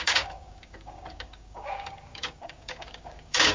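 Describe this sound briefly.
Irregular light metallic clicks and scrapes of lock picks being worked in a door lock.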